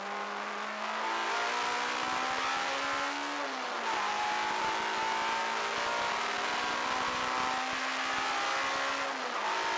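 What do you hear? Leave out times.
Peugeot 106 GTi's 1.6-litre 16-valve four-cylinder on Jenvey individual throttle bodies, driven hard on track and heard from inside the cabin.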